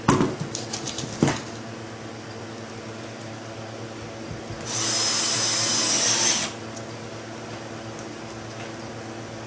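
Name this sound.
cordless drill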